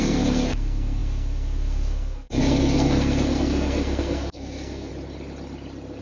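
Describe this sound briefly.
Toyota Lite Ace van's engine running steadily as the van is driven.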